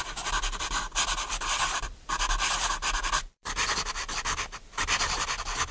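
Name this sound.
scribbling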